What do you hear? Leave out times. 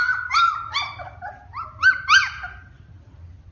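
Husky puppies whining and yipping. There are high-pitched runs of quick yips, with longer whines between them that rise and fall in pitch.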